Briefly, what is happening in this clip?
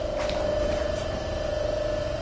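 A steady hum holding one tone, under scattered light knocks and clicks of a truck tyre being handled on a tyre spreader.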